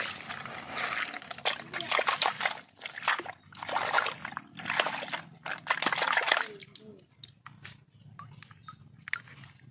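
Shallow muddy water sloshing and splashing as a hand swishes a small plastic toy excavator through it to rinse it, in several bursts that die down about seven seconds in.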